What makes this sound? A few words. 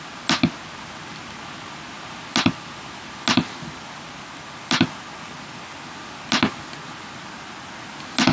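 computer mouse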